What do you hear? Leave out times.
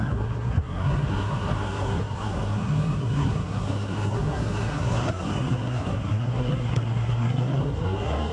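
Vehicle engine running steadily.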